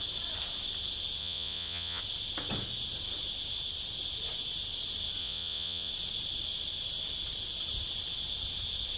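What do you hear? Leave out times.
Steady, high-pitched chorus of insects in the surrounding trees, with a few scattered knocks and clunks as the bus's side compartment and door are handled.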